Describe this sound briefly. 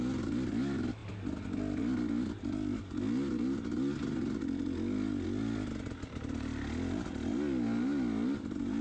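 Two-stroke dirt bike engine of a 2019 KTM 250 XC under way, its revs rising and falling constantly with the throttle.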